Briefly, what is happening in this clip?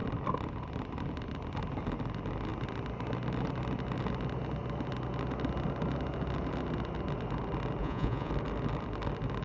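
Steady riding noise from a moving vehicle on wet streets: a low engine and road drone with wind on the microphone.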